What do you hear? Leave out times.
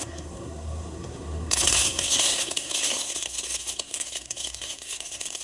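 Electric arc welding.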